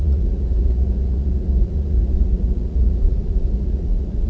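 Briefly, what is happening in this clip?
Inside the cabin of a Land Rover Discovery 3 driving on beach sand: a steady low rumble of engine and tyres with a steady hum.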